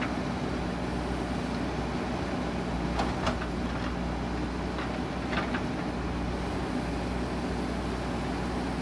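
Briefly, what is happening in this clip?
A JCB 3DX Super backhoe loader's diesel engine running steadily under hydraulic load while its backhoe digs a trench.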